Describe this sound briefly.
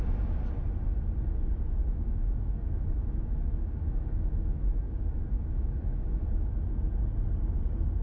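Steady low rumble of a car driving along a road.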